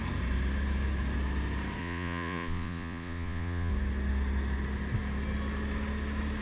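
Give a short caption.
ATV engine running steadily while riding along a gravel track, with low rumble.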